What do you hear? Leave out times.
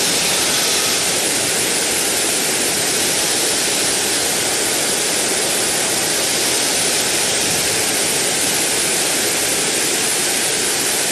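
Loud, steady rush of floodwater running down a flooded street.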